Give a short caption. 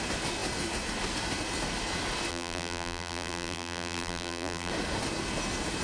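Loaded grain train's covered hopper cars rolling past at close range: a steady loud rumble of steel wheels on the rails.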